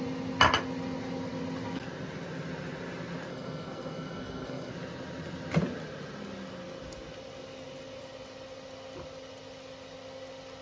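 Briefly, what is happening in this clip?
Clikon AirChef air fryer running with a steady hum.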